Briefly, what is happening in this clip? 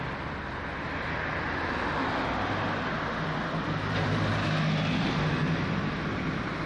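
Roadside traffic on a highway.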